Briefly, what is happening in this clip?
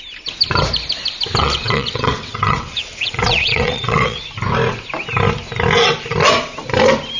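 Domestic pig grunting over and over.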